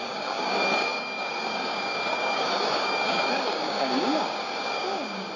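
Weak shortwave AM broadcast of Voice of Nigeria's Swahili service on 11770 kHz, played through a Sony ICF-2001D receiver. A faint voice is buried under heavy hiss and static, with a steady high whistle over it.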